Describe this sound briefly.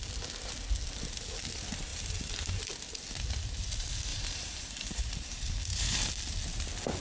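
Steak and asparagus sizzling on a wire grill rack over campfire coals: a steady hiss, broken now and then by sharp pops and crackles.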